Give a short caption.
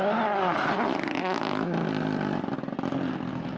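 Rally cars' engines revving hard and falling back through gear changes as they pass, heard in several separate shots with sudden cuts between them.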